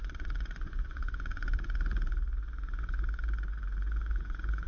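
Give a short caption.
Racing kart engine running steadily at low speed, heard from onboard the kart, with a heavy low rumble and a steady high whine.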